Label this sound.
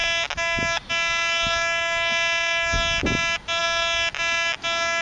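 metal detector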